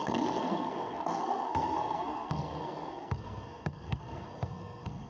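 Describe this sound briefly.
Racquetball play in an enclosed court.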